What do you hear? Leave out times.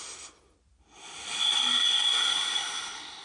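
A woman breathing slowly and audibly.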